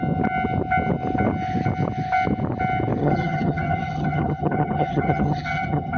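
Railway noise: a loud, steady rumble with a single-pitched tone that sounds in short, regularly repeated pulses, of the kind a level-crossing alarm makes.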